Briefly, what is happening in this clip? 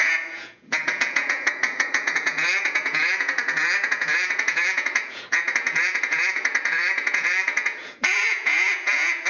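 Acrylic single-reed duck call (Buck Brush) blown in a string of quacking sequences with short breaks between them, among them a long run of quacks falling in pitch and a faster run of short notes.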